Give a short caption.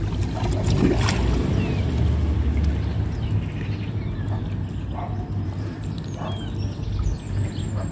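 Water lapping against a concrete bank over a steady low rumble, with the small pecks of Canada geese taking bread from a hand.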